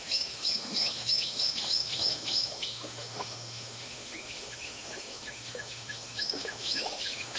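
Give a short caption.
Jungle river ambience: steady babbling of flowing water under bird calls.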